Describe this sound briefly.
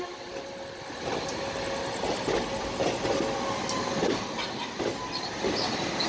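Passenger train running, heard from an open coach door: a steady rumble with wheels clicking irregularly over rail joints.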